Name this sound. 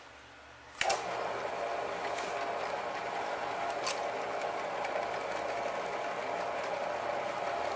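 bandsaw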